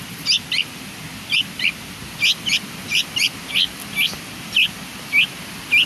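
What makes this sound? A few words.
bird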